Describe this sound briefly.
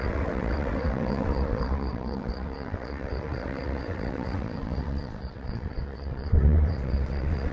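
A cricket chirping in a fast, even series of high pulses, over low wind rumble on the microphone.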